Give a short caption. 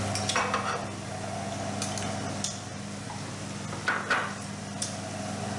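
Chopsticks and spoons clicking and tapping against ceramic bowls and plates as people eat, a dozen or so short sharp knocks at irregular moments, over a steady low hum and hiss.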